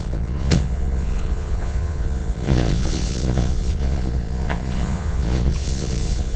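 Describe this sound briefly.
Sewer inspection camera push cable being pulled back through the pipe. A steady low machine hum runs under scattered clicks and knocks as the cable and camera head move.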